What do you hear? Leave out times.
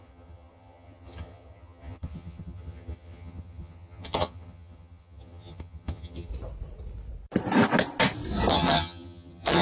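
A fingerboard rolling on a wooden desk top, its small wheels making a low rumble, with occasional sharp clacks of the board hitting the wood.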